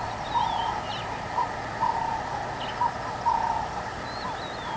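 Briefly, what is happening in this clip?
Burchell's coucal giving its bubbling call: long runs of evenly repeated, hollow hooting notes.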